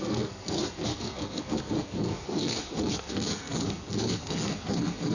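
A metal fibreglass roller being worked back and forth over resin-soaked glass mat on a timber panel, making quick, even rubbing strokes, a few each second. It is rolling the resin into the mat to press out the air bubbles.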